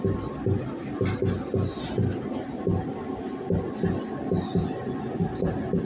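Marker writing on a whiteboard: quick, uneven taps of the tip against the board, two or three a second, with short high squeaks as it drags through the strokes.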